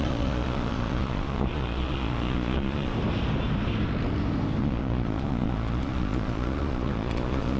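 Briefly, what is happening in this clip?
Motorcycle under way at steady cruising speed: wind rushing over the microphone over the engine's running note and tyre noise, with other traffic on the road.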